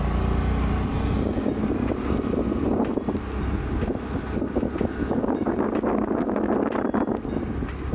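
Motor scooter running as it rides along a street, with wind buffeting the microphone. The sound begins abruptly after a brief silent gap at the start.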